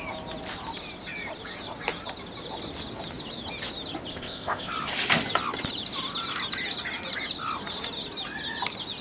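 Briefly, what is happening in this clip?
Chickens clucking, over a steady, rapid high-pitched chirping.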